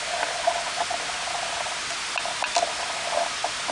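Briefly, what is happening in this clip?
Fly-tying tools and materials handled at the vise.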